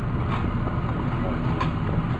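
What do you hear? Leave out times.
Car driving slowly, its engine and road noise a steady low rumble heard from inside the car.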